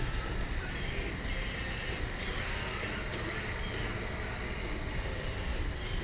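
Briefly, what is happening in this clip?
Blade mQX quadcopter's small electric motors and propellers running, heard as a steady whirring hiss with a faint high whine.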